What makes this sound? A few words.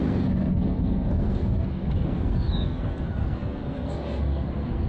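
bird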